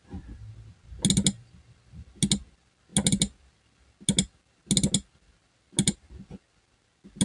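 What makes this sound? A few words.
mouse click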